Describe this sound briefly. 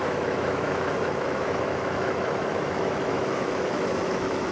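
Older Freightliner cab-over semi's diesel engine idling steadily.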